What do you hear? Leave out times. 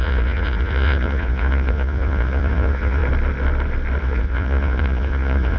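Vehicle engine running at low speed over a rough, rocky dirt track, heard up close from the bonnet, with constant knocks and rattles from the bumpy ground. The engine note dips and picks up again a few times.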